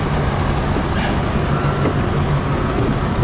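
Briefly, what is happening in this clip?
A steady low engine drone over a constant background rush, with a few faint clicks.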